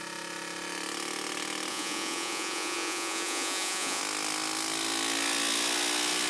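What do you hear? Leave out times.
Tillotson 225 Stage 4 single-cylinder four-stroke go-kart engine making a wide-open-throttle pull on an inertia dyno.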